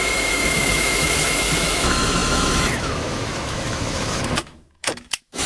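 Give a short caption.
Dyson V6 cordless stick vacuum running, its motor noise cutting out briefly a few times.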